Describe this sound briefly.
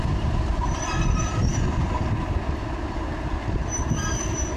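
Class 31 diesel-electric locomotive 31108 running steadily as it moves past, its English Electric V12 engine giving a steady hum.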